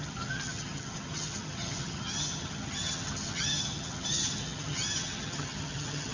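About eight short, high-pitched animal calls in quick succession, starting about two seconds in and stopping a little after five seconds, over a steady low rumble.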